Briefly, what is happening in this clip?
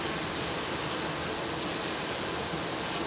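Steady hiss with a faint low hum underneath, the background drone of honeybees around the hive.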